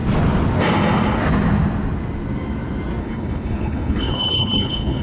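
Footsteps on the floor of a KONE hydraulic elevator car, with a heavy thud about half a second in as a person steps aboard. After that comes a steady low hum, with a thin high tone for about a second past the middle.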